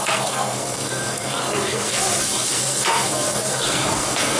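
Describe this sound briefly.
Food stir-frying in a large wok, sizzling, with the metal ladle clinking and scraping against the pan many times.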